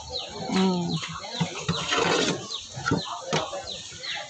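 Chickens calling in a quick series of short, high calls that fall in pitch, about three a second. A brief rustle about one and a half seconds in and a sharp knock a second later come from the raw chicken being handled.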